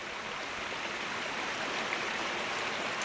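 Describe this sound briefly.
Steady rushing of a flowing stream.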